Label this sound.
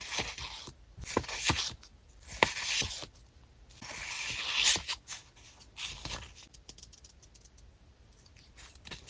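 paper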